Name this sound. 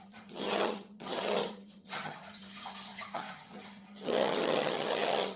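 plaster float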